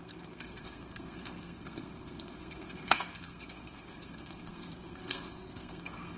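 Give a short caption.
Scattered sharp metallic clicks and clanks from the exercise machines.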